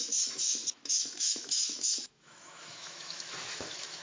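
Trigger spray bottle of citrus bathroom cleaner squirted in a quick run, about seven times in two seconds, onto a ceramic washbasin. Then a steady rush of water from the tap, running into the basin.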